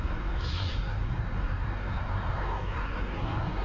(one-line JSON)
{"title": "road to dasbourg, haaptstrooss, traffic", "date": "2011-09-17 19:17:00", "description": "on the road to Dasbourg at a parking lot. The sound of the river Our and traffic echoing in the valley. Passing by on the street some cars and two motorbikes.\nStraße nach Dasburg, Haaptstrooss, Verkehr\nAuf der Straße nach Dasburg auf einem Parkplatz. Das Geräusch vom Fluss Our und von Verkehr, der im Tal widerhallt. Auf der Straße fahren einige Autos und zwei Motorräder vorbei.\nroute en direction de Dasbourg, trafic\nSur une aire de stationnement de la route en direction de Dasbourg. Le son de la rivière Our et le trafic routier qui se répercute dans la vallée. Dans le fond, on entend des voitures et deux motos sur la route.", "latitude": "50.05", "longitude": "6.13", "altitude": "299", "timezone": "Europe/Luxembourg"}